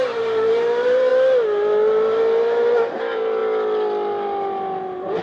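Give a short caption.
Ferrari 458 Speciale's 4.5-litre flat-plane V8 through a Fi valved exhaust, revved hard.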